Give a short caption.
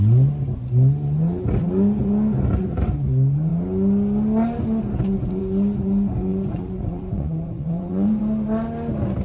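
Car engine revving hard over and over, its pitch climbing and dropping again and again, as the car slides on unplowed snow.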